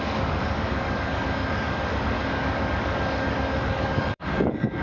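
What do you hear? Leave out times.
Diesel-electric locomotive (an Amtrak GE Genesis P42DC) running steadily as it rolls slowly toward the listener, a deep engine rumble with train noise.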